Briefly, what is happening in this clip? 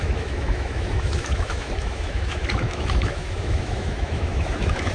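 Wind buffeting the microphone in a steady low rumble over the rush of the flooding Yellowstone River's fast brown water.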